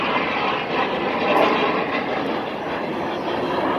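Jet engines of display aircraft flying past overhead, heard as a steady, even rushing noise.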